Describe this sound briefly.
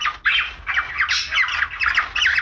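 Cockatiels squawking and chattering without a break, many calls overlapping. This is breeding-season calling of the kind played to pairs to bring them into condition to mate.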